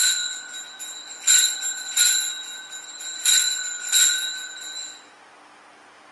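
Altar bell rung at the elevation of the chalice during the consecration at Mass: about six strikes in three pairs, each ringing on briefly before the next. The ringing then dies away.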